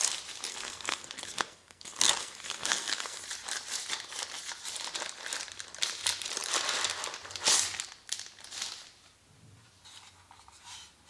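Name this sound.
paper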